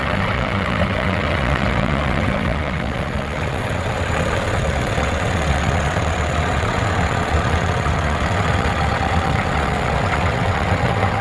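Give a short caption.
Several vintage tractor engines running steadily at low revs as they move slowly, the nearest being a small Cletrac crawler tractor on steel tracks.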